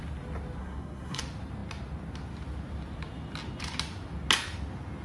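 Go stones clicking as they are picked up and set down on the board and handled in a tub of stones: a scatter of short, sharp clicks, the loudest about four and a half seconds in.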